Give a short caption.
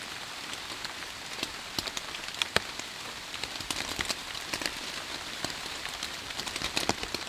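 Heavy rain falling on a tarp overhead: a steady rush of rain.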